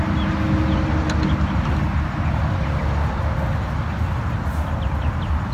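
Outdoor ambience with a steady low rumble and a few faint, short bird chirps near the start.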